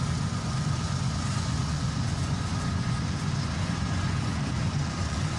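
Cars of a loaded coal train rolling past with a steady low rumble, heard from inside a car.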